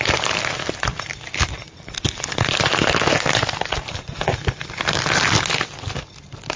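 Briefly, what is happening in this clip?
Dry, hardened clay shaped like crusty bread cracking and crinkling as hands tear and squeeze it apart.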